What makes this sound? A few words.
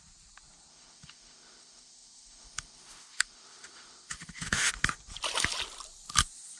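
fish splashing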